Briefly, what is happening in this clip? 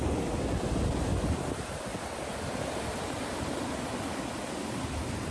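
Ocean surf breaking and washing up a beach, with wind buffeting the microphone.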